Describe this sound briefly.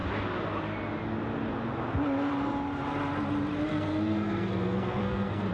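Several race car engines passing through a run of bends, one after another and overlapping. Their pitch sweeps down and back up as the cars lift off and accelerate again.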